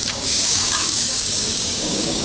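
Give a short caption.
Food sizzling in a hot pan: a steady hiss with a few light clicks and knocks.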